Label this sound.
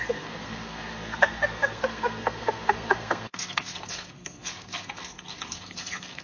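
dog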